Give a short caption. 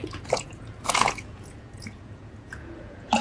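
Water splashing and dripping as goldfish are tipped from a plastic bag into a glass aquarium: scattered drips.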